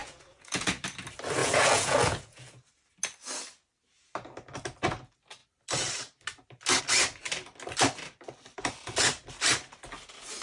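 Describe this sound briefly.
Hands working on a drain-cleaning machine: an irregular run of clacks, clicks and knocks from metal parts and a cordless drill being handled, with a few longer clattering stretches.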